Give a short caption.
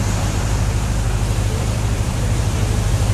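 Cacilheiro ferry's engine running with a steady low drone, under the rush of water along the hull and wind.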